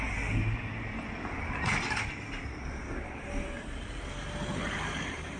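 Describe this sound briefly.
Street traffic running.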